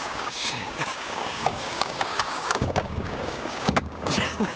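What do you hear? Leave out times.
Hockey skate blades scraping and carving on the ice with sticks clacking.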